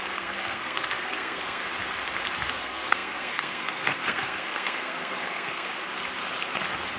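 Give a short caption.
Gloved hands rubbing and brushing right against the microphone.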